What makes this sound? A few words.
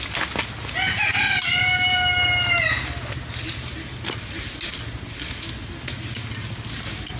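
rooster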